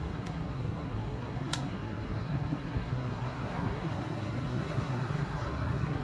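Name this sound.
background rumble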